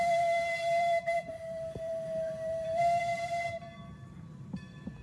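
Steam whistle of the 1920 Cagney Bros. 4-4-0 miniature steam locomotive blowing a long, steady blast with a steam hiss. The blast breaks for an instant about a second in and stops a little before the end, leaving the quieter rumble and knocks of the train rolling along the track.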